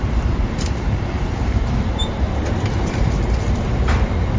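Steady low rumble of road traffic, with a couple of faint clicks.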